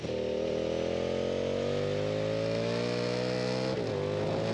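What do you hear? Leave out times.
KTM 990 Super Duke's V-twin engine under hard acceleration, the revs climbing and dropping back at each of three upshifts.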